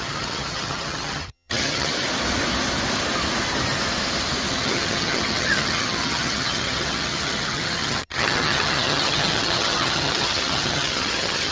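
Water rushing down small sandstone cascades, a steady noise of running water with some wind on the microphone. It drops out for an instant twice, early on and about two-thirds of the way through, at edits.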